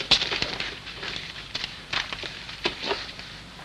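A few short, sharp clinks and knocks, the strongest about a quarter second in and a cluster between two and three seconds in: spoons used as tyre levers working against a bicycle wheel rim.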